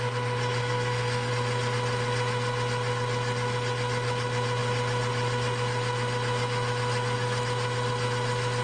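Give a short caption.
Jet metal lathe running at a steady speed, a constant hum that holds one pitch throughout.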